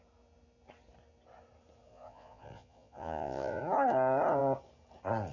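A dog growling in play-wrestling: one long growl with wavering pitch starting about three seconds in and lasting over a second, then a shorter one just before the end.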